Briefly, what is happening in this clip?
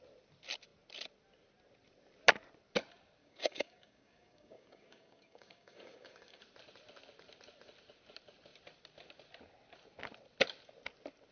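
Airsoft gunfire: a dozen or so sharp cracks and clicks, several in close pairs.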